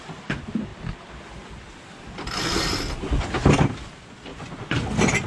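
Sailboat deck gear being worked as the genoa is brought in on its furler: a brief hissing rush about two seconds in, then several knocks and clunks of rigging hardware.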